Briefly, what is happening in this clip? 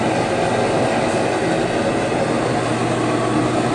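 Steady low mechanical hum of ventilation, with an even rush of air above it.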